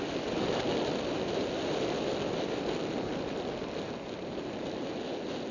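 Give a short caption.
Wind rushing over the microphone of a camera mounted on a moving Yamaha FZ6-R motorcycle, mixed with road and engine noise. It swells and eases through the ride.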